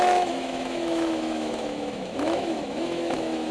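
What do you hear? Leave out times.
Ford 289 Windsor V8 of a 1964 Mustang race car heard from inside the cabin, running hard on track.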